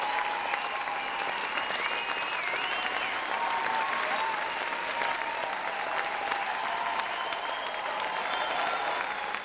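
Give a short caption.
Concert hall audience applauding: dense, steady clapping throughout, with voices cheering and calling out above it.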